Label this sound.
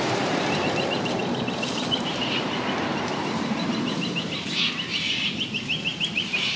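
bird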